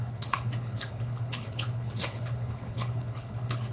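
Close-miked wet chewing and lip-smacking from eating rotisserie chicken, a scatter of short sharp clicks over a steady low hum.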